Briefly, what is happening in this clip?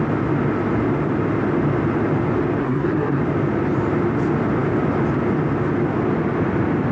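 Steady cabin noise of a CRJ700 jet airliner in cruise: the rear-mounted turbofans and airflow, a constant low rush with no single events.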